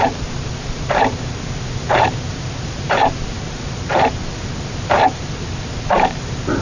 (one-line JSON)
{"title": "Westmount Place, Calgary, AB, Canada - Two Clocks Slightly Out of Sync", "date": "2015-12-02 23:27:00", "description": "Two clocks that are slightly out of sync placed side-by-side in my friend's apartment", "latitude": "51.05", "longitude": "-114.09", "altitude": "1054", "timezone": "America/Edmonton"}